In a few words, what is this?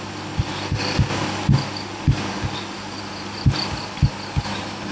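computer handling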